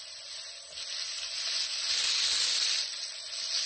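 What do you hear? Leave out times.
Flour-coated Black Sea gobies frying in a skillet with a steady sizzle. Now and then forks scrape and clink against the fish and pan as the pieces are turned.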